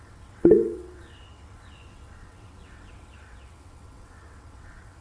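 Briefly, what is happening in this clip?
Birds calling faintly in short repeated notes over a steady low electrical hum.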